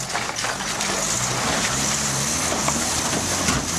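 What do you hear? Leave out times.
Toyota Hilux dual-cab pickup's engine revving up and down under load as it climbs a steep rocky bank, with loose rocks crunching and clattering under the tyres.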